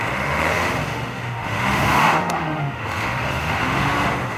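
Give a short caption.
Several demolition derby cars' engines revving, their pitch rising and falling over one another again and again, with a few sharp knocks of cars hitting.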